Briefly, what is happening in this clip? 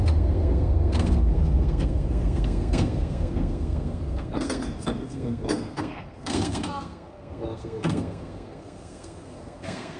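Historic 1926 tram car running through a concrete tunnel, a heavy low rumble of wheels on rails.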